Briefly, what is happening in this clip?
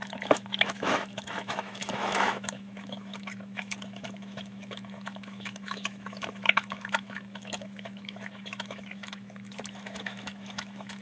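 Dog eating a wet meal of rice, chicken and beans from its bowl.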